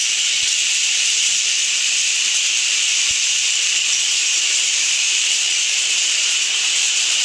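Thousands of wooden Kapla planks collapsing and clattering onto one another and onto a tiled floor, a dense, continuous rattle at an even level that dies away near the end as the pile settles.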